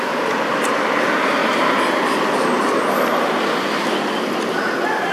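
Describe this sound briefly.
Steady rushing background noise.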